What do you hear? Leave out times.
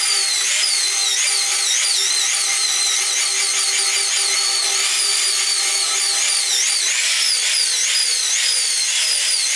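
Corded drill spinning a coarse wire brush wheel against the live edge of a wooden board, scraping off bark and tearing away the soft grain.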